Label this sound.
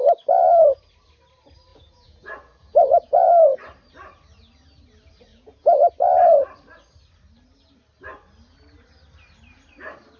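dove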